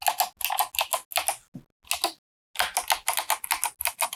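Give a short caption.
Fast, continuous typing on a K-Type mechanical keyboard with Kailh BOX Navy clicky switches and SA Pulse keycaps.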